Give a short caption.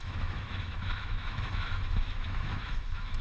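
Wind buffeting a GoPro microphone on a mountain bike ridden fast down a dusty dirt trail, over the hiss of knobby tyres on loose dirt and scattered clicks and rattles from the bike.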